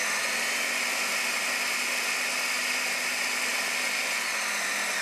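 Ninja blender motor running steadily, churning frozen bananas and berries with a little coconut milk into a thick ice-cream mix. Its whine begins to fall near the end as it is switched off and spins down.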